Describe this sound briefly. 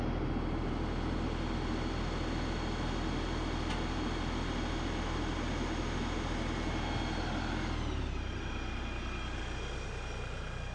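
Diesel engine of a 42 hp LS compact tractor running steadily at raised revs.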